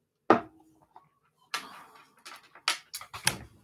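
Things being handled on a desk: one sharp knock about half a second in, then a run of irregular clicks, knocks and rustles.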